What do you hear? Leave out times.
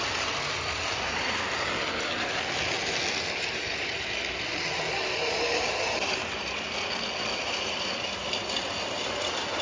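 Rail King toy train running around its plastic track.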